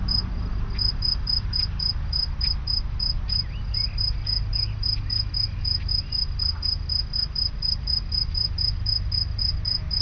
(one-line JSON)
{"title": "Niévroz, Locusts near the Henri Bridge - Criquets vers le Pont Henri", "date": "2011-04-30 16:25:00", "description": "Niévroz, Locusts near the Henri Bridge.\nCriquets vers le Pont Henri.", "latitude": "45.83", "longitude": "5.07", "altitude": "183", "timezone": "Europe/Paris"}